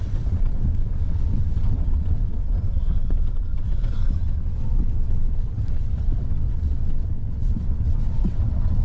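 Heavy rain and wind: a steady deep rumble with scattered light ticks.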